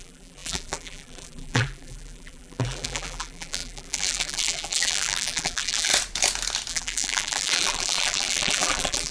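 Foil trading-card pack wrapper being torn open and crinkled by hand. A few sharp clicks come first, then a dense rustle that builds for about six seconds, loudest near the end.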